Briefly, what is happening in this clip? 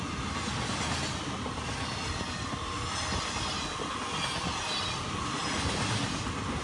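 A locomotive's multi-note air horn sounds.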